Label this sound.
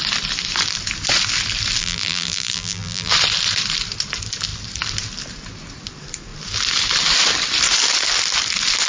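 rustling leaves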